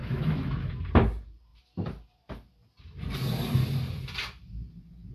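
Wardrobe door and clothes being handled: rustling, a sharp knock about a second in, a few lighter knocks, then a longer rustle of cloth.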